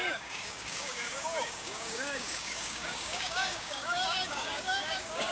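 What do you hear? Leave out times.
Several voices calling out at a distance, overlapping, over a steady outdoor hiss.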